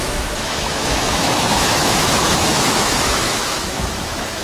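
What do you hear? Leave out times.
Sea surf breaking on a pebble beach.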